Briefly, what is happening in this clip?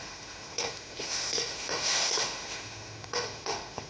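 Minced beef and tomato paste sizzling faintly in a stainless steel wok on low heat.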